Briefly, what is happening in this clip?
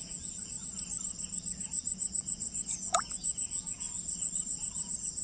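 Insects chirring steadily in a high, rapidly pulsing drone, with scattered short chirps and sharp clicks over it.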